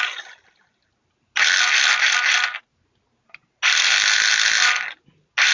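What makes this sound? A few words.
RC car drivetrain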